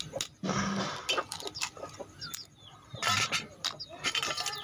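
Small snail shells clicking and cracking as they are handled and broken open, with a ringing clink from a stainless steel bowl near the end.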